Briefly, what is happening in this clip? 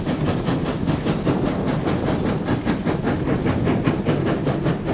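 Sierra Railway No. 3, a 4-6-0 ten-wheeler steam locomotive, working up a grade, heard from the cab: a fast, steady exhaust beat from the stack (stack talk) over the clatter of the running gear and rails.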